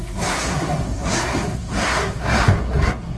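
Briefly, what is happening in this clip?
Low, steady rumble inside a car's cabin as it rolls slowly through a car wash hall.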